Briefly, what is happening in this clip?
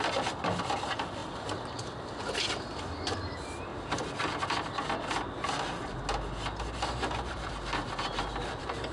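A cloth rubbing and wiping over a motorcycle's bodywork in quick, irregular strokes.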